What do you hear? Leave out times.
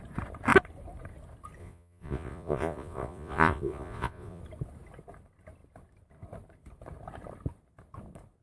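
Water sloshing and gurgling around a camera at the sea surface and under it, with a burble of quick wavering bubbling noises.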